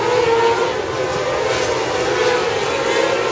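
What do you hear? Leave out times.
Pack of small winged sprint cars racing on a dirt oval, several high-revving engines wailing together. The pitch rises and falls as they accelerate down the straights and lift into the turns.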